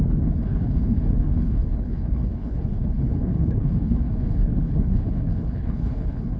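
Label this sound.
rumble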